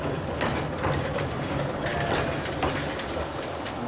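Narrow-gauge steam locomotive Edward Thomas rolling slowly along the track: a low steady rumble with several sharp clicks of the wheels over the rail joints.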